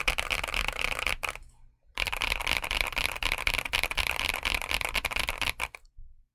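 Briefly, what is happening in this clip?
Fast typing on a MOD007 mechanical keyboard with CIY Asura Pre Advanced tactile switches and double-shot ABS keycaps.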